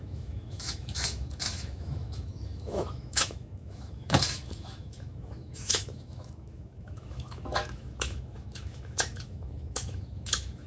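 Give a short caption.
Close-miked chewing of rice and fish-head curry eaten with the fingers, with irregular sharp wet clicks and crunches, and fingers scraping the brass plate, over a low steady hum.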